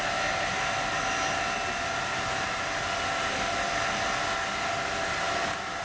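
Steady drone of running factory machinery: an even rushing noise, like a blower, with a steady whine running through it.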